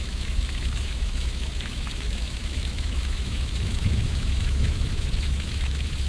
dresden, hauptstraße, modern floor fountain
modern floor fountain, with intervall synchronisted water pumps. single fountains in a sqaure move slowly up and down
soundmap d: social ambiences/ listen to the people - in & outdoor nearfield recordings